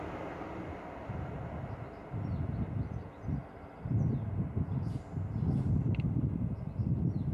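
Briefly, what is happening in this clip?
A train passes out of sight.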